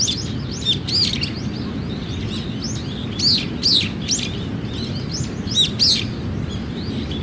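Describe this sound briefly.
Small songbirds singing, phrase after phrase of quick repeated high notes, over a steady low background rumble.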